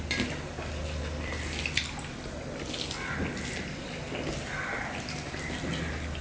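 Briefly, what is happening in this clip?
Close-up eating sounds of rice and curry mixed by hand on a steel plate and chewed: many short clicks and smacks, a few of them louder, over a low steady hum.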